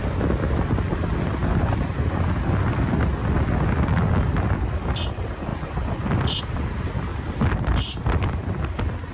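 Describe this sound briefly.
Wind buffeting the microphone on a Bajaj Pulsar 220 motorcycle at highway speed, a loud steady rumble with the single-cylinder engine and tyre noise underneath.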